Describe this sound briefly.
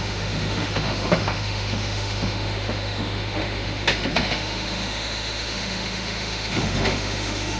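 Hitachi EX100-3 hydraulic excavator's diesel engine running steadily as the machine works its way down off a lowbed trailer. Sharp metal clanks and knocks come at intervals over the engine.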